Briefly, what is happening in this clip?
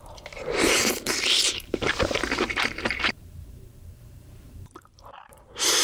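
Close-miked eating sounds of a cooked king crab: shell cracking and crunching, meat pulled apart and chewed, in a series of short segments that cut off suddenly, with brief quiet gaps between them.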